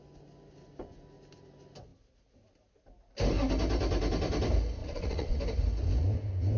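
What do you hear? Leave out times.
Light clicks and handling noises.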